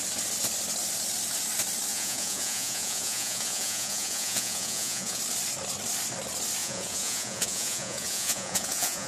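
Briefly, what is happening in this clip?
Supercharged alcohol-burning big-block Hemi drag boat engine with a 14-71 blower running loudly and steadily.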